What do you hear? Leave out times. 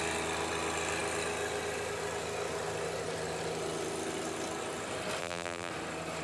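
A John Deere 1025R compact tractor's three-cylinder diesel engine runs steadily, driving a Maschio rotary tiller that churns through garden soil.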